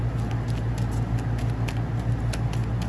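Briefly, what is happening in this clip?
Holographic tarot deck being shuffled by hand: a soft patter of cards sliding against each other with scattered light clicks, over a steady low hum.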